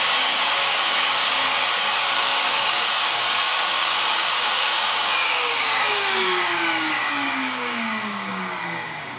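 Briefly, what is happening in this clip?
Homebuilt CNC mill's router-type spindle motor running at speed, a loud steady whine with cutting noise as it mills metal plate under flood coolant.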